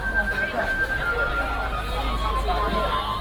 Minsheng St., Hukou Township, Hsinchu County - Walking through the traditional market
All kinds of vendors selling voice, Walking through the traditional market, Garbage collection car